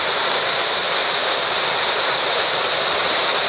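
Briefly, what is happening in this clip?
Waterfall running at full flow, swollen brown water pouring down stepped rock with a steady, unbroken rushing.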